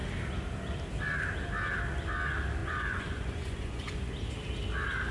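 A crow cawing: four harsh caws in quick succession, about half a second apart, starting half a second in, then another run of caws starting near the end.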